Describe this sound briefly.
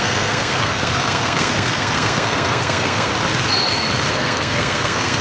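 Many basketballs dribbled at once on a wooden gym floor, their bounces overlapping into a dense, steady patter that echoes in the hall.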